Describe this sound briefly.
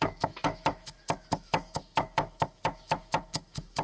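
Cleaver mincing garlic on a thick round wooden chopping board.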